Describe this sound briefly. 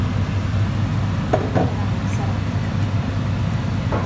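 A steady low hum and rumble.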